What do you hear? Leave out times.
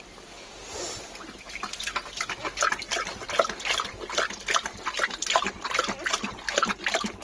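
Kangal dog lapping liquid food from a bowl.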